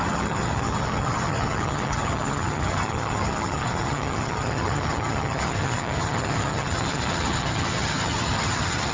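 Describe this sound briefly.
Steady background noise: a constant high-pitched whine over an even hiss and a low hum.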